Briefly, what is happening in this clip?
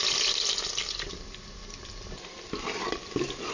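Cooking in a metal pot: two loud stretches of hissing as ingredients go into the hot pot.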